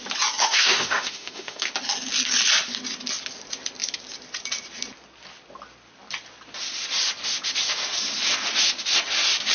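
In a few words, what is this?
masking tape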